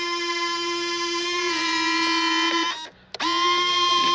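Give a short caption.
Electric retractable landing gear of a Freewing JAS-39 Gripen 80 mm EDF jet being cycled.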